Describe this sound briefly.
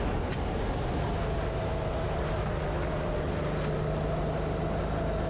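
Sodi RX-8 rental kart's 270cc single-cylinder four-stroke engine running under load, its pitch dipping and climbing again several times as the kart lifts off and gets back on the throttle. Heavy wind rush on the helmet-mounted camera runs under it.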